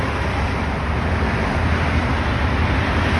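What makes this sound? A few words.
vehicle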